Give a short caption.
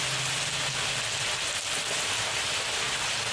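Battered banana-stem slices deep-frying in hot oil in a wok, freshly added to the hot oil: a steady, dense sizzle full of fine crackles.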